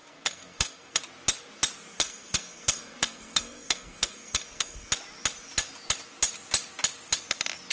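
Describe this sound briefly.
Hand hammer beating a leaf-spring steel cleaver blade on a small steel anvil block.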